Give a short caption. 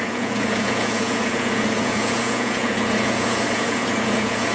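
Metal lathe running under power, its motor and spindle gearing humming steadily, while a single-point tool cuts an internal thread in a chuck backing plate.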